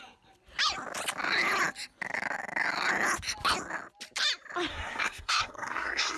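Bulldog puppy growling in rough stretches, broken by several short, high yips.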